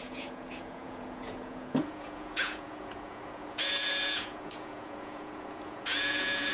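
Small cordless drill-driver run in two short bursts of about half a second each, turning the small screw in the end of a soldering iron's heating element tube. A sharp knock comes about one and a half seconds in, before the first burst.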